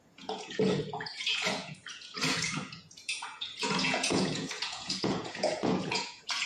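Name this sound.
water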